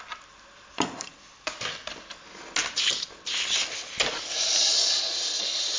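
Small metal jewelry parts being handled on a tabletop: several short sharp clicks and taps, with stretches of rustling in the second half, the longest near the end.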